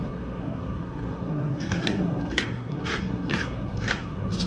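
Wooden salad servers tossing dressed romaine lettuce in a stainless steel bowl: a string of short, crisp rustles and scrapes, about two a second, starting about two seconds in.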